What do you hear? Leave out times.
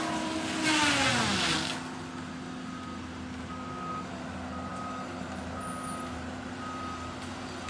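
Cat 573C feller buncher running with its saw head spinning at a steady pitch.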